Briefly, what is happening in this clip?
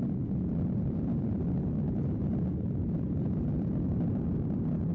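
Jet airliner's engines and rushing air heard inside the cabin at takeoff thrust: a loud, steady low rumble through the takeoff run and the climb-out.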